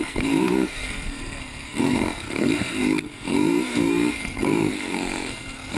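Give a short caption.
Husaberg dirt bike engine revving up and easing off over and over as the throttle is worked on a rough trail, with knocks and rattles from the bike.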